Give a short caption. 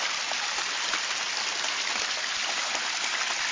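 Steady splashing and trickling of water pouring into a shallow pool, with many small splashes from a dog wading through the water.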